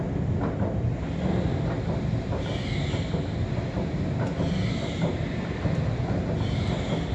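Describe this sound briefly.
ERP 900 fridge compressor cutter running, spinning a sealed compressor shell against its cutter.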